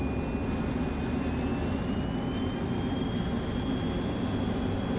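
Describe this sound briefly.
Steady cockpit noise of an MD-83 jet airliner in descent: rushing airflow and engine noise, with a faint high whine that slowly drifts down, up and down again in pitch.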